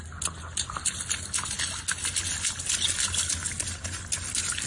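A small child's rubber rain boots splashing and stepping through a shallow puddle on wet gravel: a run of irregular small splashes and crunches. A steady low rumble lies underneath.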